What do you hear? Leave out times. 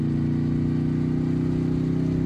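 Honda VFR800's V4 VTEC engine under way, heard from the rider's seat. It pulls up through the gears.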